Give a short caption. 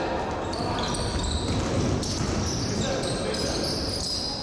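Basketball game sounds in a large gym hall: the ball bouncing on the court, short high-pitched squeaks of players' shoes, and players calling out, all echoing in the hall.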